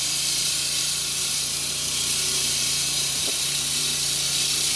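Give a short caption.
Hycon HCS 20 hydraulic handsaw with a 500 mm diamond blade cutting into concrete and asphalt.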